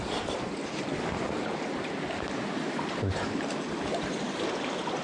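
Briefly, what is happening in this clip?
Mountain stream rushing steadily, running high with snowmelt.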